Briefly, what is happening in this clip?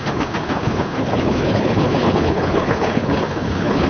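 Freight cars of a long CN train rolling past on steel rails: a loud, steady rumble and rattle of wheels and car bodies, with clicks as the wheels cross rail joints.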